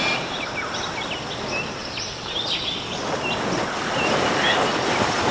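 Small waves washing onto a sandy beach, a steady surf hiss that grows slightly louder, with scattered short high chirps over it.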